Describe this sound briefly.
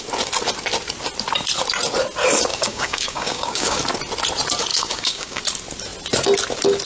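Close-up eating sounds: wet chewing and mouth noises, with many short clicks as wooden chopsticks pick at braised fish and tap the plate.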